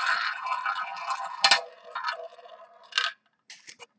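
Ball rolling round a spun tabletop roulette wheel: a steady rattling whir that fades, broken by a few sharp clicks as the ball bounces over the pocket dividers. It settles into a pocket about three seconds in.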